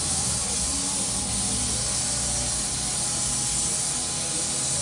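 Compressed-air spray gun hissing steadily as it sprays thinned Raptor bed liner onto a jet ski's hull; the hiss cuts off near the end.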